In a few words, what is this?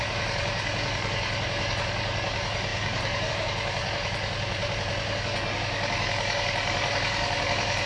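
boat engine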